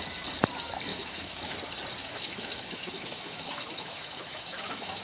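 Water trickling steadily, with a thin, steady high-pitched tone above it and one sharp click about half a second in.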